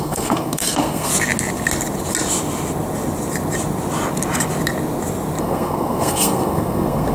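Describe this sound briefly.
Handling of a metal-bodied retractable utility knife as its slider and lever are worked.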